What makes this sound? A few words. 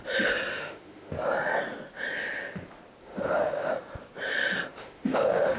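breathing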